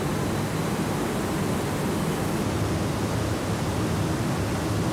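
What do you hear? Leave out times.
Steady rushing hiss of an automotive paint booth: ventilation airflow and robotic paint spraying.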